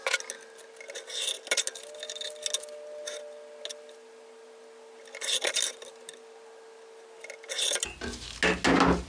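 Light metallic clicks and taps of a steel ruler being handled on a paper cutter's board, with a louder clatter near the end.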